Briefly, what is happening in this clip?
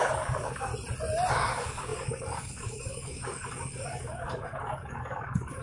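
Concrete mixer drum churning wet concrete.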